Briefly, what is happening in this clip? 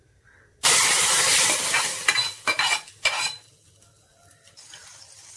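A spoon stirring the tempering into a pot of curry.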